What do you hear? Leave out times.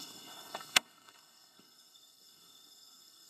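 Steady high-pitched insect chorus.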